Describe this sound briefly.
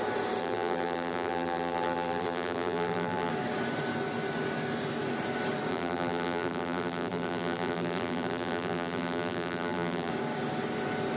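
John Deere 6330 tractor working steadily under load, heard from inside the cab while it pulls a John Deere 1365 mower through tall reed canary grass: an even engine drone with a few steady tones.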